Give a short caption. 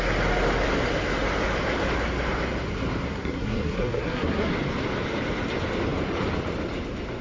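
Intercity coach bus driving past with its engine running.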